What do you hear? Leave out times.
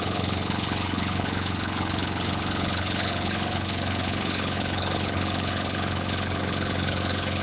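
Engine of a motorized outrigger fishing boat (bangka) running steadily under way.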